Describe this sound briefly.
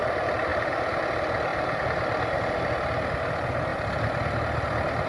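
Tractor running with the PTO-driven vacuum fan of a six-row pneumatic planter close by, a steady multi-tone whine over the engine.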